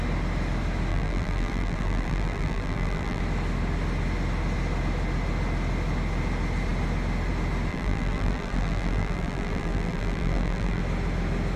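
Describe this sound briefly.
International Harvester tractor engine running steadily at low throttle: an even, low hum with a thin, steady high tone above it.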